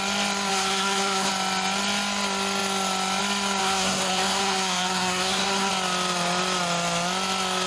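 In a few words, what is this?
chainsaw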